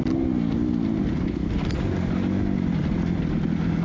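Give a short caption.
Dirt bike engine revving up and down as the throttle is worked.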